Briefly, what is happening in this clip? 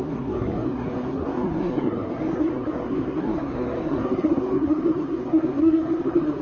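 Metro train running at speed in a tunnel, heard from inside the passenger car: a steady rumbling roar of wheels and motors.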